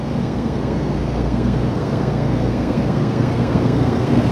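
JR Kyushu 811 series electric multiple unit pulling out of the station: a steady rush of running noise with a faint low hum, growing gradually louder as the train gathers speed.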